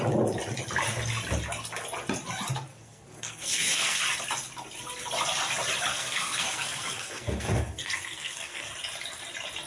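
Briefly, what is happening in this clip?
Kitchen tap running into a plastic basin of oil palm fruits as they are rinsed and stirred by hand, the water splashing over the nuts.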